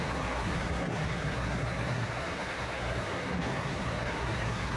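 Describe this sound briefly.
Heavy truck's diesel engine idling steadily, a constant low hum under traffic hiss.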